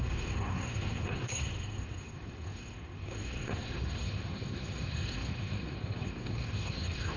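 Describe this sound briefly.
Wood campfire of split logs burning with a steady hiss and a few sharp crackling pops.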